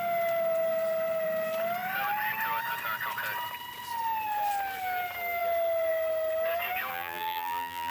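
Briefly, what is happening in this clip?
Police siren in a slow wail.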